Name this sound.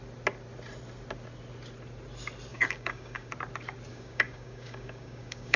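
plastic toy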